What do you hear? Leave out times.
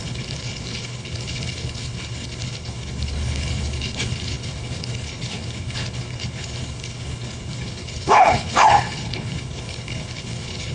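A dog barking: two barks in quick succession.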